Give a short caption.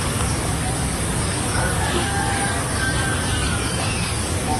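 Birds chirping and peeping in many short, high, falling notes.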